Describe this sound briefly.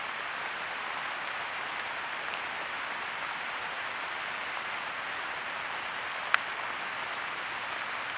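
Steady hiss from a trail camera's microphone, with three short sharp ticks along the way, the last one the loudest.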